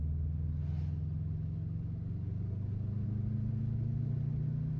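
Subaru WRX's turbocharged 2.0-litre flat-four (EJ205) heard from inside the cabin, pulling under acceleration with its note rising steadily. Near the end the note drops off sharply, as at a gear change.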